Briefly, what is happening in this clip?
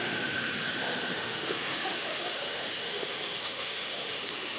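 Steady hissing outdoor forest background with a few short, sharp clicks.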